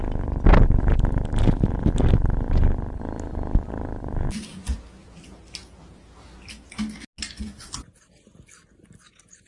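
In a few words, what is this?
cat purr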